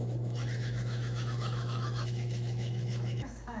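Toothbrush scrubbing teeth: a steady rasp over a low hum, both stopping suddenly about three and a half seconds in.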